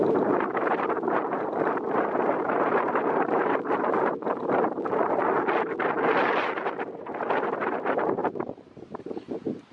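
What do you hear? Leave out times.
Wind buffeting the microphone in loud, uneven gusts.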